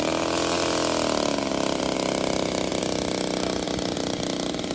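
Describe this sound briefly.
Front two-stroke gasoline engine of an RC Cessna 337 model running just after starting.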